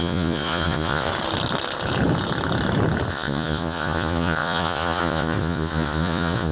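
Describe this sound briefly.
Self-loader truck driving along a town road, heard from its load deck: engine and road noise mixed with wind buffeting the microphone, steady throughout with no clear change.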